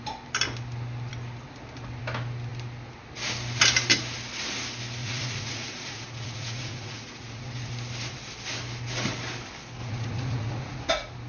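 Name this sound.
plate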